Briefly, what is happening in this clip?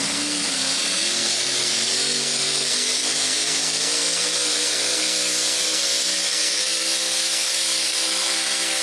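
Supercharged V8 of a Mini Rod pulling tractor running flat out under load.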